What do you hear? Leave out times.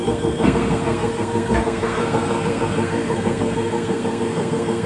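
Manfield washer-dryer's inverter motor spinning the drum on the spin cycle, above 900 rpm: a steady, even whine and hum.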